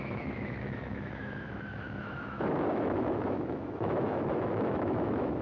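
Aerial bombs whistling down, one long whistle falling in pitch, then a sudden explosion a little under two and a half seconds in and another about a second later, followed by continuing rumbling blasts.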